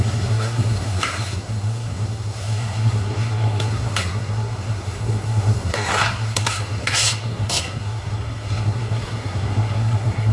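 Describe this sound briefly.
Spaghetti and vegetables sizzling as they are stir-fried and tossed in a large stainless steel pot with a metal utensil. Irregular clinks and scrapes of metal against the pot run over a steady low hum.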